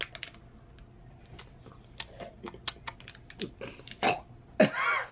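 Plastic stick packet of G Fuel powder crinkling and being tapped as it is emptied into a plastic shaker cup: a run of light crackles and ticks. Near the end come two short vocal noises from the person.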